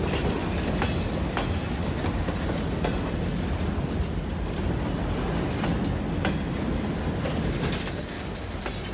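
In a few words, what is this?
freight train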